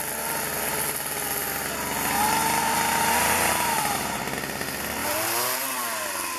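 Chainsaw running at high revs and cutting into an overhead branch. Its pitch rises and falls twice as it comes under load.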